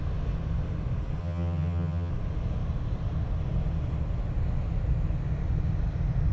Rhein river banks, Riehl, Köln, Deutschland - ship drone
Köln, river Rhein, ships passing-by, drone of engines, waves
(Tascam iXJ2 / ifon, Primo EM172)
Nordrhein-Westfalen, Deutschland, 10 September 2019